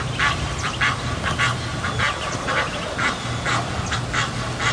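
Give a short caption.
A brood of Muscovy ducklings peeping: a rapid, irregular stream of short, high cheeps, over a steady low hum.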